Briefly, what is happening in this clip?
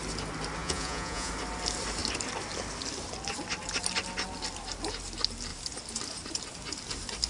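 Two-week-old puppies eating soft food from a shared dish during their first supplementary feeding.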